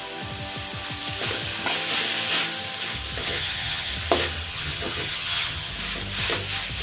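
Vegetables sizzling in a hot metal kadai while a slotted metal ladle stirs and tosses them, with a few short scrapes of metal on metal against the pan.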